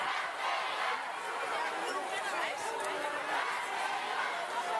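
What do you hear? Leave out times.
Street crowd: many voices talking and calling out over one another, loud and unbroken throughout.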